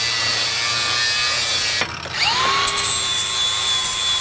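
Angle grinder grinding down small locator tabs on a cast-aluminium motorcycle footrest bracket, a steady grinding hiss. About one and a half seconds in it stops briefly, then the grinder spins back up with a rising whine that settles to a steady pitch and grinds on.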